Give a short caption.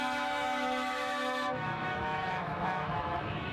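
Air horns on passing trucks sounding long, chord-like blasts one after another.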